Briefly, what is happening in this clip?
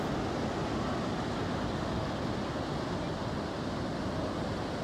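Ocean surf.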